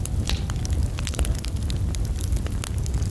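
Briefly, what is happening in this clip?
Outdoor background.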